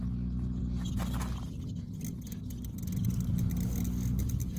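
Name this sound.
bicycle chain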